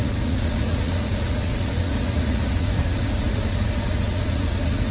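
Panda portable spin dryer running, its drum spinning out a wet cotton tapestry with a steady motor hum and whir.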